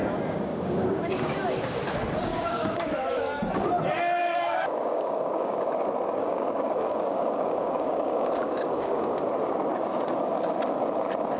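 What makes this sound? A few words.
skateboard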